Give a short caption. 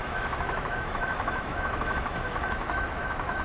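Model train running along its track, heard from a camera riding on it.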